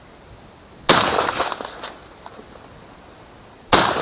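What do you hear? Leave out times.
Shotgun shots at ducks.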